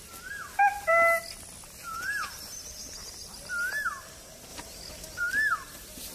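An animal's short whistled note, rising then falling, repeated about every second and a half. About half a second in, a louder two-note call with a ringing, overtone-rich tone.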